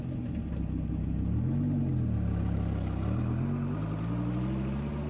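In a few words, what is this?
car engine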